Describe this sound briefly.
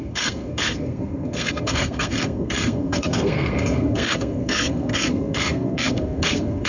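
A farrier's file rasping the heels of a hot steel horseshoe clamped in a vise, to take off sharp edges.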